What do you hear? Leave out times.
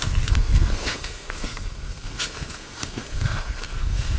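Close handling and clothing rustle with scuffs on snow-covered ice as a bream is pulled up through an ice hole and laid on the ice, with low rumbling swells along the way.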